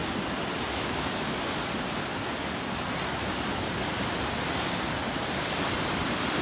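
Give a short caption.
Surf breaking on a sandy beach.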